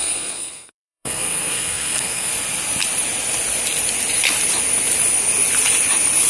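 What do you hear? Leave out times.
Steady, high-pitched outdoor hiss of rural ambience.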